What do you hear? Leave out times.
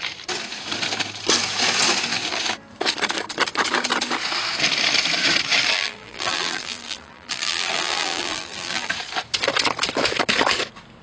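A shovel scraping and scooping wet concrete in a wheelbarrow and dumping it into a plastic tub. The gritty scraping comes in several bouts.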